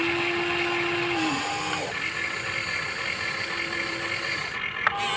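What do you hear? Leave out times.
Huina remote-control toy excavator's electric motors whining in four separate spurts as the boom and bucket move.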